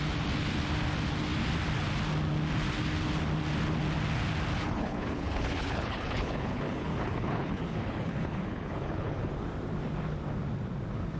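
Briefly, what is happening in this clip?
Bajaj Pulsar NS200's single-cylinder engine held at high revs near top speed, a steady note under heavy wind noise on the microphone.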